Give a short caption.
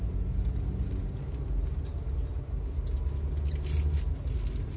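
Car driving, heard from inside the cabin: a steady low rumble of engine and road noise.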